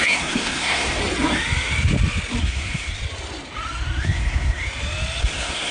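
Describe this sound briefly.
Electric motor and drivetrain of a Traxxas Slash 4x4 RC car whining, rising and falling in pitch again and again as it accelerates and slows on tarmac, with a low rumble underneath.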